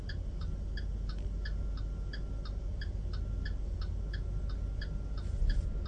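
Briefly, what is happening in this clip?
School bus engine running with a steady low rumble in the cab as the bus drives along, with a few sharp knocks and rattles.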